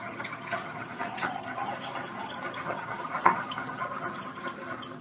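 99% isopropyl rubbing alcohol poured in a steady stream from a plastic bottle into a glass jar of calcium acetate solution, trickling and splashing, with one light knock about three and a half seconds in.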